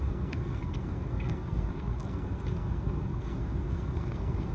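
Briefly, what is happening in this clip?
A person biting into a soft tortilla burrito and chewing with the mouth closed, with scattered small wet mouth clicks, over a steady low rumble inside a car.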